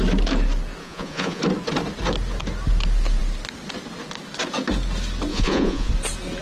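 Hands handling an RC car's hard plastic body shell: scattered clicks, taps and light scrapes of the plastic, with a louder scrape about six seconds in. A low rumble on the microphone comes and goes underneath.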